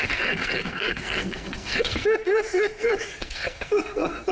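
Several people laughing hard, with a run of quick, evenly spaced 'ha-ha-ha' pulses about two seconds in.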